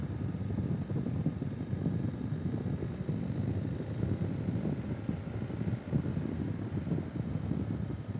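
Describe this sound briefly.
Vehicle on the move.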